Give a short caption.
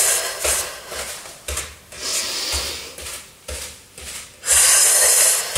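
A woman breathing deeply and audibly.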